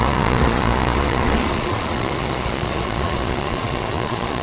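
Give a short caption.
Scania R450's 13-litre six-cylinder diesel idling steadily.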